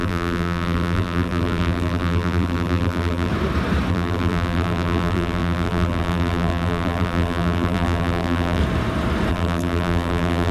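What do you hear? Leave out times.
Diesel engines of a 2M62U twin-section locomotive (two-stroke 14D40 V12) running steadily as it hauls a passenger train along the station track, with wheel and rail noise.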